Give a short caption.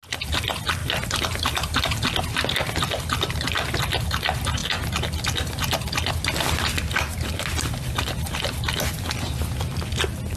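Newborn puppies suckling at their mother.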